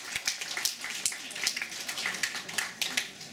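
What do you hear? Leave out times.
Audience applauding.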